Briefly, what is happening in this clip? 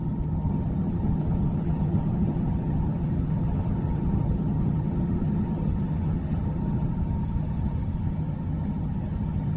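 Car driving along a highway: steady low rumble of tyres on the road, with a faint steady whine.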